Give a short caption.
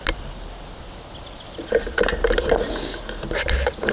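Rushing wind and tyre noise from a road bicycle on a fast descent, with a seatpost-mounted camera rattling constantly in its strap.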